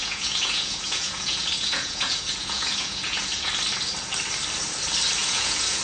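Sliced onions sizzling in hot ghee and oil: a steady frying hiss with a few small pops. It gets a little louder near the end as a spatula stirs them through the oil.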